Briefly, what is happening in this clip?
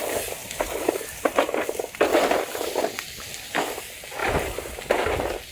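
Cashew nuts roasting in their shells in a metal tray over an open fire: uneven bursts of sizzling and crackle as the shells burn, with the nuts rattling and scraping against the metal as a stick stirs them.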